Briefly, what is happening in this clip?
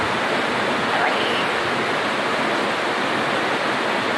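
Steady rush of water falling at a waterfall, an unbroken noise that does not change.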